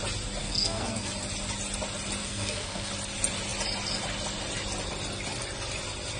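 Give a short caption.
Water running steadily, with a faint steady hum underneath.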